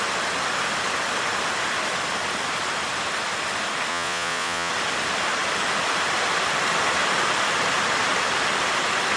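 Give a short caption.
Heavy downpour: a steady hiss of rain pouring down and falling on the corrugated sheet roof overhead.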